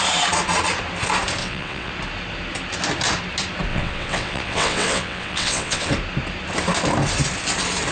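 Cardboard rubbing and scraping in a series of short strokes as a large flat cardboard photo box is handled and opened.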